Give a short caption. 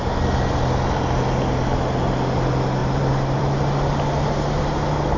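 Triumph Trident 660's inline three-cylinder engine running steadily while riding in traffic, with surrounding traffic noise.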